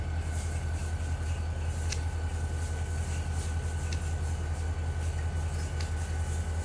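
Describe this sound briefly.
Diesel-electric locomotive idling steadily: a constant low engine hum with a thin, steady high tone over it.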